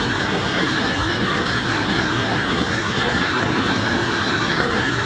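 Muddy flash-flood river rushing over boulders, a loud, steady, unbroken rush of water.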